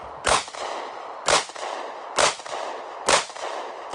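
Semi-automatic pistol fired five times at a steady pace, about one shot a second, each crack followed by a short echo.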